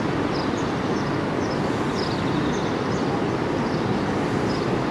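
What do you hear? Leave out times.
Steady distant city din heard from high above the rooftops, a low even rumble of far-off traffic.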